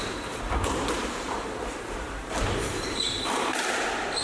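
A squash rally: a series of sharp knocks from the racket hitting the ball and the ball hitting the walls, over heavy thudding footwork on the wooden court floor. Court shoes give a few brief high squeaks on the floor.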